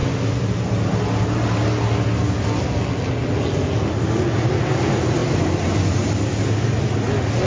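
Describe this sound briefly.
Engines of several dirt-track race cars running at speed around the oval, a steady loud drone heard from the stands.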